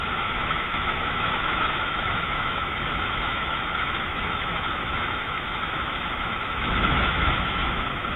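Heavy rain pouring down in a steady hiss. About six and a half seconds in, a low rumble swells briefly.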